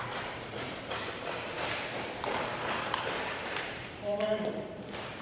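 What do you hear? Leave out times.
Table tennis balls clicking off paddles and tables in a gym hall, with a string of short sharp pings.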